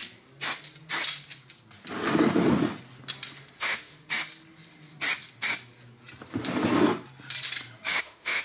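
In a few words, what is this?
spray can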